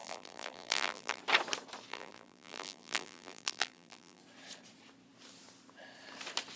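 A sheet of paper being folded and creased by hand into a paper airplane: crinkly rustles and sharp creasing clicks in several bursts, with a quieter stretch in the middle.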